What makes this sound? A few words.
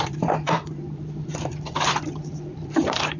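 pepper mill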